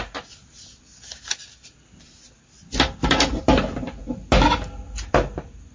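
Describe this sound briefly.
Paper being handled.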